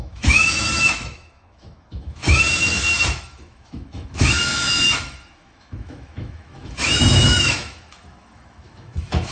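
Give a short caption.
Irregular knocks and clicks of hand work on a metal washbasin mounting plate.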